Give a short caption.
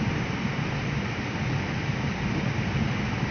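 A car driving at a steady speed, heard from inside its cabin: a continuous rumble of tyres on the road and engine noise, with no distinct events.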